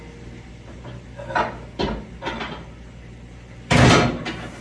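Microwave oven being handled: a few light clicks and knocks as the door is opened and a cup is lifted out, then the door shut with one loud knock about four seconds in.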